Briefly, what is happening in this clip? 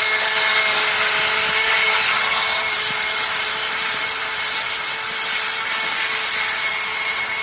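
Electric motor of a toy-grade RC catamaran speedboat running at full throttle on a LiPo battery: a steady high whine over a hiss, fading as the boat runs away and growing again as it comes back.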